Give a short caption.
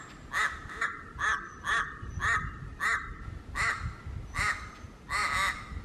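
A crow calling over and over.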